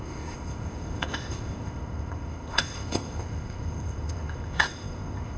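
A few short, sharp metallic clinks from a steel valve adapter being handled, during fitting of its new O-ring, over a low steady room hum.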